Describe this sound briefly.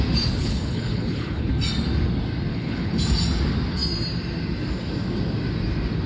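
Double-stack intermodal freight cars rolling past close by: a steady, heavy rumble of steel wheels on rail, with repeated short high-pitched wheel squeals over it.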